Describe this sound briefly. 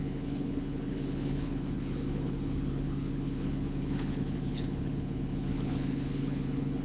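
A bus's engine cooling fan running inside the bus, a steady droning hum with several even tones.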